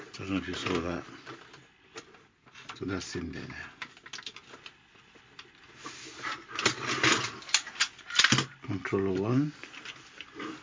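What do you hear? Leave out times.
Hard plastic parts of a hydraulic robot arm kit clicking and rattling as they are handled and pushed into the plastic frame, with many short sharp clicks. A voice speaks briefly now and then.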